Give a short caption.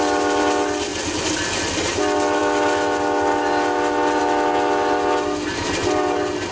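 Norfolk Southern GE Dash 9-40CW diesel locomotive running past with a steady rumble of engine and wheels on rail.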